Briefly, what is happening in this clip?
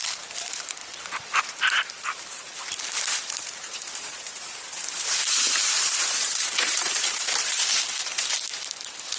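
Dry grass and leaf litter rustling and crackling as vervet monkeys move about right next to the microphone.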